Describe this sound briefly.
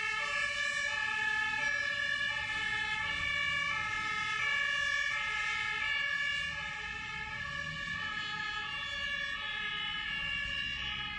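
German fire-brigade two-tone siren (Martinhorn) alternating between a high and a low note.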